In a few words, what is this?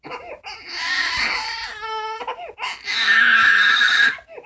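baby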